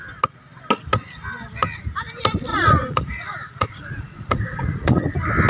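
A heavy knife chopping fish on a round wooden log block. There are about eleven sharp chops, roughly one every half second or so.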